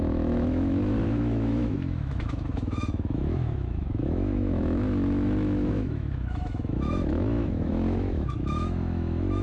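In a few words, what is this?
dirt bike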